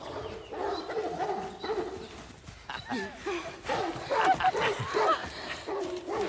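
A pack of hunting hounds barking and yelping in chase, many calls overlapping, loudest about halfway through.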